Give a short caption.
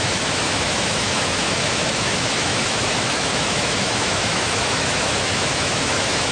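Steady rushing of running river water, an even hiss with no break.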